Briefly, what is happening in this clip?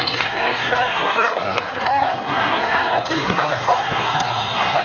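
Crowd voices and shouting echoing through a gymnasium, with a basketball bouncing on the hardwood floor.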